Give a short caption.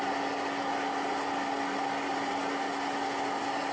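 Hand-held hair dryer running steadily.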